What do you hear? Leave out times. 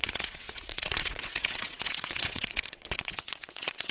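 Protective plastic wrap being peeled and pulled off a new iPad Pro, with crinkling and crackling.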